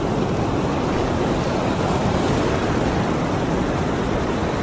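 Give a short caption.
Steady sea ambience.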